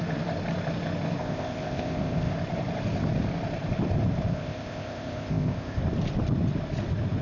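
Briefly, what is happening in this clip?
Boat engines running steadily as boats motor past in the harbour, a low hum.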